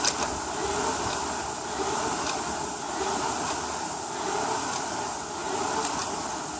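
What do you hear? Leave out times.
Concept2 indoor rower's fan flywheel whirring at a full-effort sprint, a steady rush that swells with each stroke.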